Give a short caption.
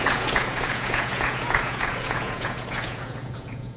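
Audience applauding.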